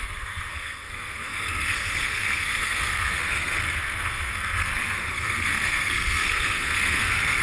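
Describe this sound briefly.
Skis sliding and scraping over hard-packed snow with wind rushing over the microphone as a skier descends. The first part is quieter, with a few light clicks and scrapes.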